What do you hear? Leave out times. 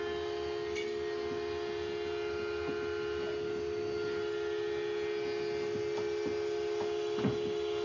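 Electric motor of a woodworking power tool running with a steady hum.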